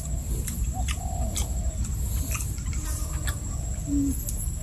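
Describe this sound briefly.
Outdoor ambience.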